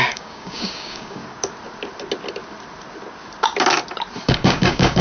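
Rapid knocking on a door: a quick run of about seven sharp knocks starting about four and a half seconds in, with a few fainter taps before it.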